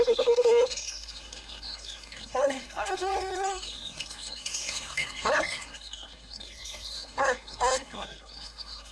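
A pack of hunting dogs whining, yelping and giving short barks as they crowd around their handler, a few sharp calls standing out near the middle and later on. A steady, rapidly pulsing tone ends about half a second in.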